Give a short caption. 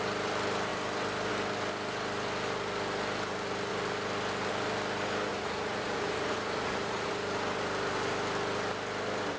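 Honda GCV160 lawn mower engine, cold-started on a newly replaced thermowax auto choke.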